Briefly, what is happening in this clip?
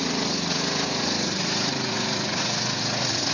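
Modified pulling-tractor engine running flat out under heavy load as it drags a weight-transfer sled, its pitch wavering as it labours.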